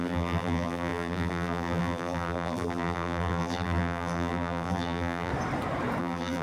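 Footsteps on stone paving, light clicks every half second to a second, over steady street noise.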